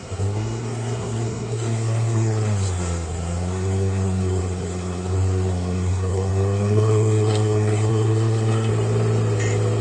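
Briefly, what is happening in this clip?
Caterpillar D4C LGP crawler dozer's diesel engine running.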